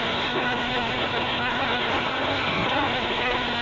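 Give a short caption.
Electric motor and pusher propeller of a ParkZone F-27B flying wing, heard from a camera taped to the plane.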